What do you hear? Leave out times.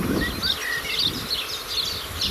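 Small birds chirping and twittering outdoors, many short calls with quick rising and falling notes.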